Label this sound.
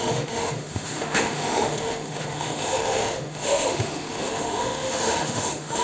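sanding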